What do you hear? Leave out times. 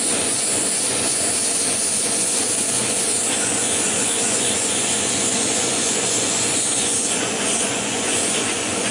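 Airbrush spraying a heavily thinned paint coat at raised air pressure.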